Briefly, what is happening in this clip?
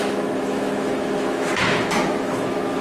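Scattered rustling and handling sounds.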